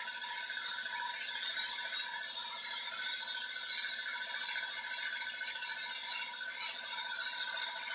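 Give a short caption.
Sandblasting gun spraying abrasive onto a glass panel to frost it: a loud, steady hiss with a faint steady whine underneath.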